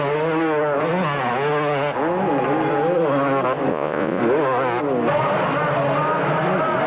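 250cc two-stroke motocross bikes racing, their engines revving up and down sharply again and again as riders work the throttle, with a steadier high-pitched run of revs in the second half.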